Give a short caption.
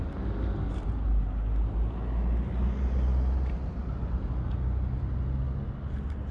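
Road traffic.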